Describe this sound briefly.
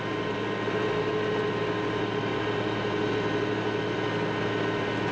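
IH 3788 2+2 tractor's turbocharged diesel engine running steadily under load, pulling a 13-shank chisel plow through cornstalks, heard from inside the cab.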